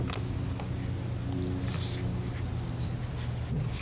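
A few faint, sharp plastic clicks in the first second as a small Lego door piece is swung open by hand, then quiet room tone.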